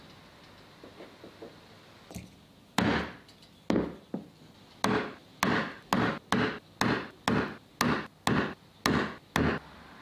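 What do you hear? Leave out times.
A brad awl driven through a paper template into the wooden board to mark drill-hole centres.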